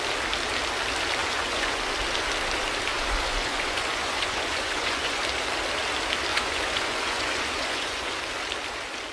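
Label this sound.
rain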